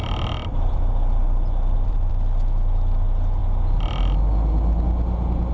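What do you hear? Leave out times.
A 1998 Seagrave rescue pumper's diesel engine running steadily, heard from inside the cab.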